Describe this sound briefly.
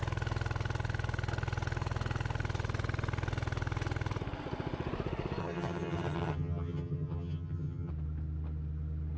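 A Coleman CC100X mini bike's small 99cc single-cylinder engine runs steadily.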